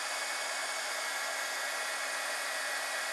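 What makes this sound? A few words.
blow dryer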